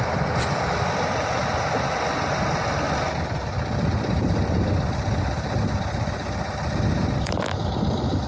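An engine idling with a steady low rumble. A few sharp clicks come about three quarters of the way through.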